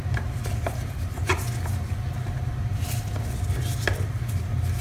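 A few light, separate clicks and taps of a screwdriver working at the plastic air filter cover on a Briggs & Stratton 140cc OHV mower engine, prying it open, over a steady low rumble.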